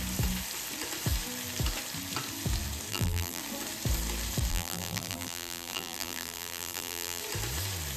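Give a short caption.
Sliced onions sizzling in hot oil in a stainless steel pressure cooker, stirred with a steel spoon that scrapes and knocks against the pan.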